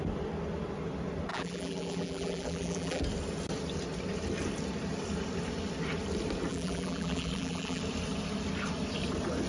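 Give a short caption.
A hand swishing and scooping black-eyed peas in a bowl of water, with water sloshing and beans rattling.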